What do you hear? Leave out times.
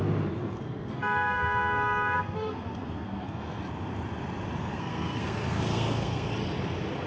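Highway traffic: a vehicle engine rumbles close by.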